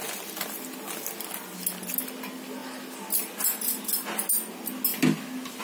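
Thick lentil-and-tamarind gravy (kalya) boiling hard in an aluminium pot, its bubbles popping in quick irregular clicks, with one louder pop about five seconds in.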